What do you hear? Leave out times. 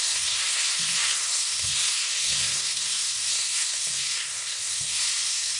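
Sliced vegetables sizzling in hot oil in an electric wok as they are stirred with a plastic spatula.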